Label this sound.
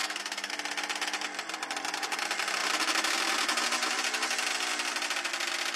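snowmobile engine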